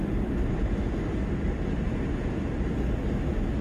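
Steady low road and engine rumble inside a car's cabin as it drives.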